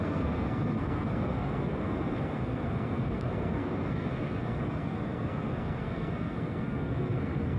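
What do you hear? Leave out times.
A train running through the station: a steady, even rumble.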